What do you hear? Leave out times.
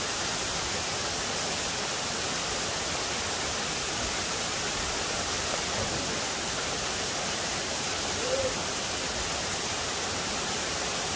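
Mountain stream water rushing over boulders into a pool, a steady full rush.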